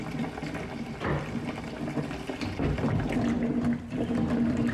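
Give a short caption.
Water in a stainless steel kitchen sink while blueberries are rinsed.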